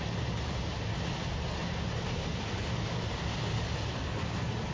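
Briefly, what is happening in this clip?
Passenger coaches of an Indian Railways superfast express train passing at speed over a steel girder bridge: a steady, loud rolling noise of wheels on rails.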